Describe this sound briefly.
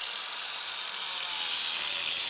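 Small corded electric grinder with an abrasive cut-off disc cutting into the steel sheet metal of a Mazda Miata's engine bay: a steady high whine with grinding.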